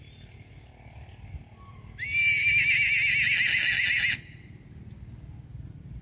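A horse whinnying once: a high, quickly wavering call about two seconds long that cuts off sharply. A low rumble runs underneath throughout.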